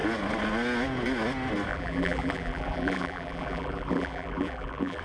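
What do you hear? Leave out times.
2017 Yamaha YZ250 two-stroke single-cylinder engine revving, its pitch rising and falling again and again as the throttle is worked on a ride at speed.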